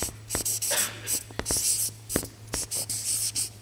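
Marker pen writing on a large easel pad: faint scratchy strokes with small taps of the tip as letters are drawn.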